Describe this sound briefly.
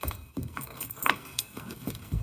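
Shoes being handled and put away on closet shelves: a busy run of small clicks, clinks and rattles.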